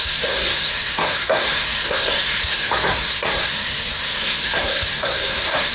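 Onion, celery, garlic and tomato paste sizzling in a frying pan, with a steady hiss, while a wooden spatula stirs them. The spatula scrapes and knocks against the pan at irregular intervals, roughly every half second.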